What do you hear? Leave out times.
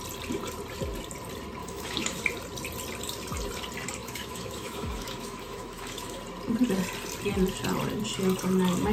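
Tap running steadily into a sink while a soap dish is rinsed out by hand, with scattered small knocks and splashes.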